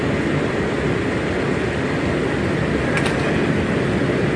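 Steady low outdoor background rumble, with a brief high click about three seconds in.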